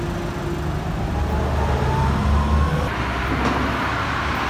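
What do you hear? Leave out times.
Street traffic.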